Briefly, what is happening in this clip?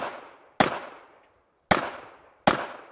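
Handgun shots fired at an IDPA stage: seven sharp shots.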